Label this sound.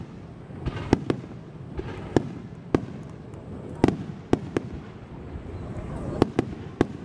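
fireworks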